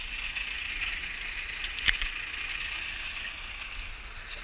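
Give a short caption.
Footsteps rustling through dry leaf litter and grass over a low, steady rumble.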